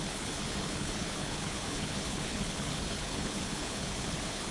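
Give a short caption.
Television static hiss, steady throughout.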